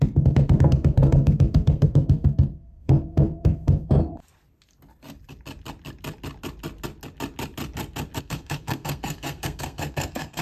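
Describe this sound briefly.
Metal wire whisk beating a runny egg-and-milk batter in a glass bowl. A short loud burst of vigorous strokes comes first.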